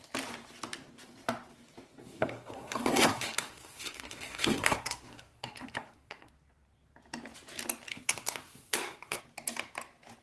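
Irregular clicks and clinks of small metal hardware against a hard plastic cover as nuts are fitted and tightened onto mounting bolts by hand, with a quiet pause midway.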